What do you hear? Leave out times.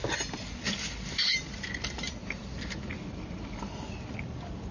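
An insulated metal water bottle being handled.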